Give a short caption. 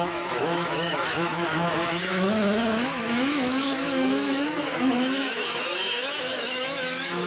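Several 1/5-scale gas RC trucks' small two-stroke engines racing together, each revving up and falling off in pitch as they accelerate and back off, their whines overlapping.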